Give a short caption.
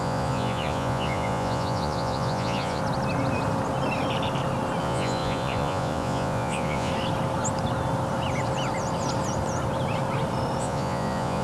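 Small songbirds chirping and trilling over a steady field background with a constant low hum.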